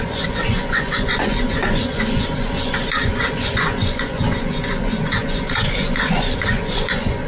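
Wooden rolling pin rolling out naan dough on a marble board: faint rubbing with scattered light clicks and taps.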